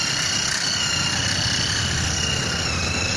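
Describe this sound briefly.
Handheld electric rotary car polisher running with its pad on a car's bonnet: a steady high motor whine that wavers slightly in pitch, over a low rumble. The noise is put down to worn bearings in the polisher.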